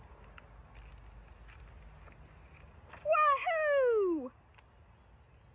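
A woman's voice calls out a long playful 'wahooo' about three seconds in, the pitch stepping up and then sliding down over about a second; the rest is a faint, even background.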